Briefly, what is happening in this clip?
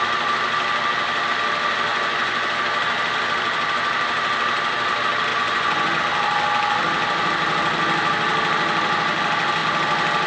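1954 Monarch 10EE metal lathe running steadily, turning a bar with a carbide-insert tool, with a steady high whine throughout.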